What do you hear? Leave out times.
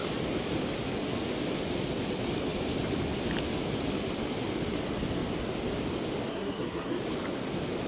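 Steady rushing of turbulent river water churning below a dam spillway, an even wash of noise with no break.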